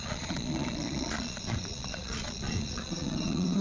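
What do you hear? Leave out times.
A house cat growling over its caught mouse: low, drawn-out growls, three long ones, over the steady chirring of crickets.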